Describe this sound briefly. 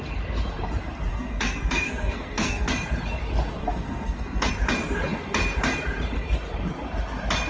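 Passenger coaches rolling past close by.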